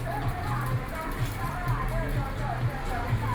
鹽埕區南端里, Kaohsiung City - in Convenience Store
in Convenience Store
Kaohsiung City, Taiwan, 13 May 2014, 20:14